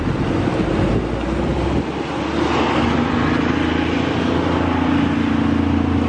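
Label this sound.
jet engine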